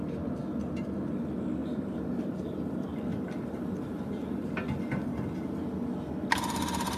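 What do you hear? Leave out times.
The air-driven hydraulic pump of a portable rivet-setting press runs with a hiss and a steady whine while it squeezes a 3/8-inch hot rivet head under up to 12 tons.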